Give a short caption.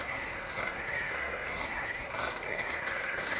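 Night chorus of pond frogs calling irregularly over a steady, pulsing high trill of crickets, with scattered high chirps.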